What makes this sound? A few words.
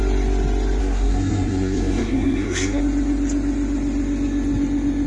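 car engine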